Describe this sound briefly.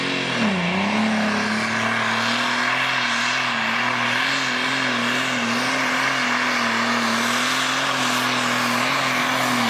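Pulling tractor's diesel engine at full throttle hauling the weight sled.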